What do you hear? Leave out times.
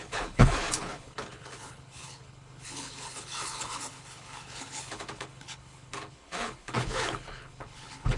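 Plywood edge being sanded by hand with a sanding block: spells of rubbing strokes of abrasive on wood. Between them a few sharp knocks of the wooden part being handled.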